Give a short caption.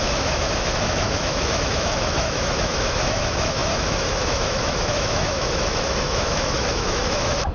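Wind rushing over a camera mounted on the outside of a Tesla Model S at highway speed, mixed with tyre and road noise, as a steady loud hiss.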